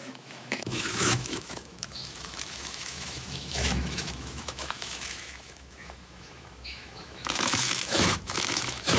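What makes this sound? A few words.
slime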